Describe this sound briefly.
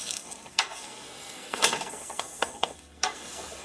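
Gözleme being lifted and turned by hand and with a wooden spatula on a dry steel griddle: scattered light taps and scrapes against the pan, about half a dozen, over a faint sizzling hiss.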